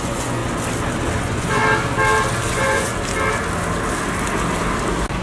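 Vehicle horn tooting four short times, about two seconds in, over a steady hum of street traffic.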